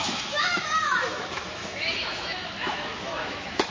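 Children's voices calling out in a large, echoing indoor hall, one high voice rising and falling about a second in, with a single sharp knock near the end.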